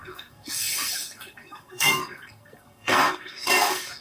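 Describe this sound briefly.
Metal spoon clinking and scraping against a steel frying pan while stirring a chicken curry.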